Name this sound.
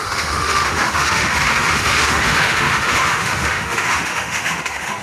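miniature train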